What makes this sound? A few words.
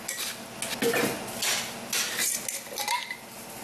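spice jar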